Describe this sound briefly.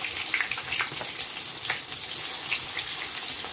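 Battered cauliflower florets deep-frying in hot oil.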